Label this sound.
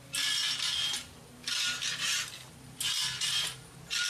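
climbing ladder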